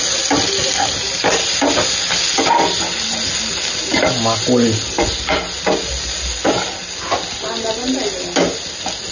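Food frying in a pan on a gas stove: a steady sizzle, with a steel spatula scraping and knocking against the pan many times at irregular intervals as it stirs.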